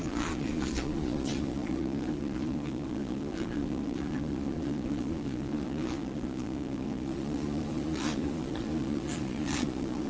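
Soft, intermittent rustling and brushing of hands rolling a strip of layered pancake dough into a coil on a wooden cutting board, over a steady low hum.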